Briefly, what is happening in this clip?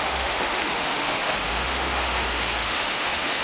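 Jeep Wrangler engine running as it crawls over a dirt mound.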